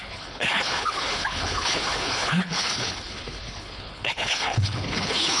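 A dog whimpering and giving short yips, among a few brief noisy sounds, with a sharp knock about four seconds in.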